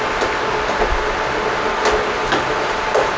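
Silicone spatula stirring melted chocolate in a glass bowl over a pot of simmering water, with a few sharp clicks against the glass, the loudest a little past two and a half seconds in, over a steady hiss and faint hum.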